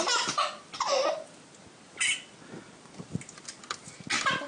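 Six-month-old baby laughing and squealing in short bursts, with quiet gaps between them.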